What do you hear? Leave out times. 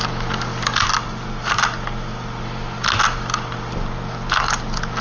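Redragon Kumara K552 mechanical keyboard with lubed Outemu Red linear switches, typed on in chorded steno strokes (Plover).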